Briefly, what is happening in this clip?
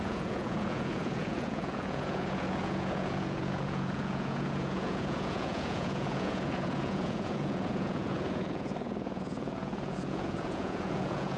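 Two AgustaWestland Apache AH1 attack helicopters hovering and manoeuvring low, their main rotors and twin Rolls-Royce Turbomeca RTM322 turboshaft engines making a loud, steady rotor drone.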